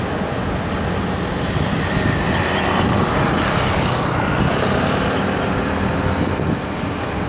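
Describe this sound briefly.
Steady low engine rumble mixed with wind buffeting the microphone.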